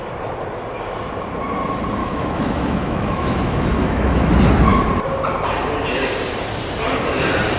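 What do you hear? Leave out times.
New York City subway train running, its steel wheels squealing in thin high tones over a steady rumble.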